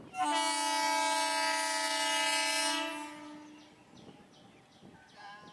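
Horn of an ICF electric multiple unit local train sounding one long, steady, loud blast of about three seconds that then fades away. Near the end there is a faint run of quick clicks.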